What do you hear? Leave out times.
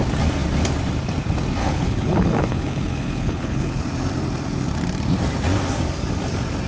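Kawasaki Ninja H2's supercharged inline-four running at low road speed, heard close up from the bike.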